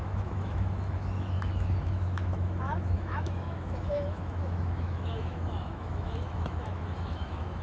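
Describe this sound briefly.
Outdoor ambience: a steady low rumble with faint, distant voices and a few light clicks.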